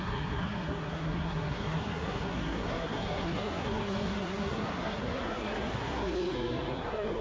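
Lamborghini Aventador SV's V12 engine running through dense street traffic noise, its pitch rising steadily as it accelerates over the last couple of seconds.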